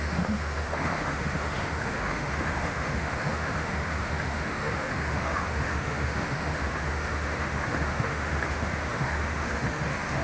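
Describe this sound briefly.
Steady rush and splash of a fountain: rows of water jets falling into a shallow paved pool.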